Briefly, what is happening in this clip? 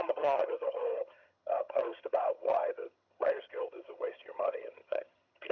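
Speech only: a person talking on without a break, with a thin, narrow sound like a telephone or radio line.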